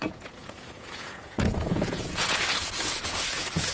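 A sharp tap, then about a second and a half in a paper towel starts rubbing hard over the van roof, wiping the surface clean with glass cleaner. Wind rumbles on the microphone under the rubbing.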